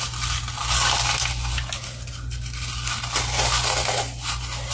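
Vanilla wafer cookies crushed and rubbed into crumbs between the hands: a faint, dry crinkling rustle that comes in uneven bouts.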